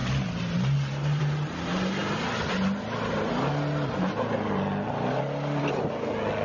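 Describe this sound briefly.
Holden RC Colorado ute's engine revving up and down repeatedly as it is driven hard along a dirt track, with its tyres churning the dirt.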